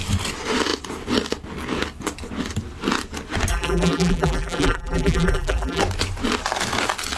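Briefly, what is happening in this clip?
Close-miked chewing and crunching of matcha shaved ice: a dense, irregular crackle of ice breaking between the teeth, with a metal spoon scooping more ice out of a plastic tub.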